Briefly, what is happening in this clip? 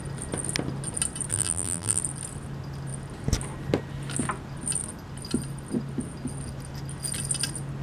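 Cat toy jingling and rattling in repeated bursts as a kitten bats and drags it around, with a few sharp knocks of the toy against the floor.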